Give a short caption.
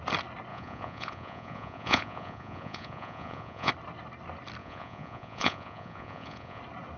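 Dishwasher running its wash cycle, heard from inside the tub: a steady rush of the circulation pump and spraying water.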